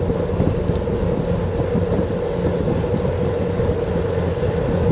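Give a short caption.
Wind rushing over a Garmin VIRB action camera's microphone on a road bike at about 32 km/h, steady throughout with a steady hum underneath.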